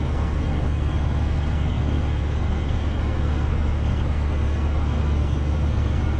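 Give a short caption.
Semi-truck's diesel engine running with a steady low drone, heard from inside the cab, with no change in pitch or level.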